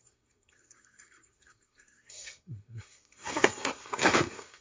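Water splashing and dripping: faint drips at first, then a run of loud, noisy splashes from about three seconds in.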